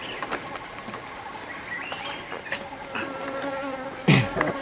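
Steady buzzing of a flying insect, its pitch wavering slightly, with a few short, louder knocks near the end.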